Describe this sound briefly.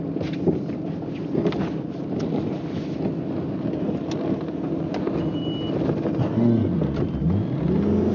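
Mercury FourStroke Pro XS outboard on a bass boat running across open water, with wind and water rushing.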